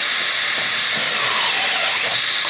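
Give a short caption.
Cordless drill boring pocket holes through a pocket-hole jig, its motor whining down in pitch each time the trigger is released, several times over.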